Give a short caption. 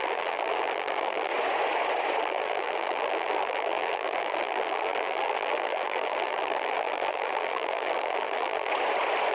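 Small shallow stream flowing over stones: a steady, even rush and burble of running water.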